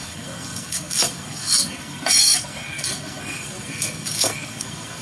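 A cleaver cutting green vegetable stems on a wooden chopping board: about half a dozen sharp, irregular knocks of the blade on the wood, with crisp snaps of the stems.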